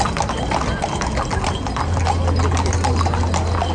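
Hooves of several walking horses clip-clopping on asphalt, many overlapping, irregular strikes.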